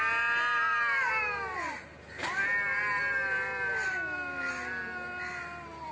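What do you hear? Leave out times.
Two domestic cats caterwauling at each other in a face-off: long, drawn-out, wavering yowls one after another.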